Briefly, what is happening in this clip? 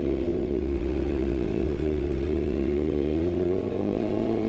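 BMW S1000R's 999 cc inline-four engine accelerating through the gears. Its pitch climbs and drops sharply again and again as the quickshifter shifts up, with a few slower falling sweeps as it slows and shifts down.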